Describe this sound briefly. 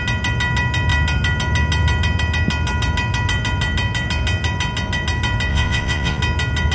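An old mechanical railroad crossing bell ringing fast and without pause, its strokes even and ringing, over a low rumble that swells and fades.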